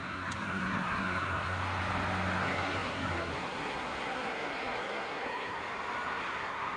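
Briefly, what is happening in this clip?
Diesel train passing.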